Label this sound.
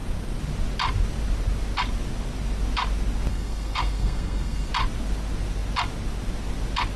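clock tick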